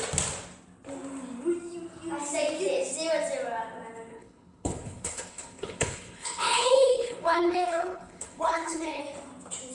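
A child's voice calling out without clear words, in two stretches. There are sharp knocks right at the start and a cluster of them about four and a half to five and a half seconds in.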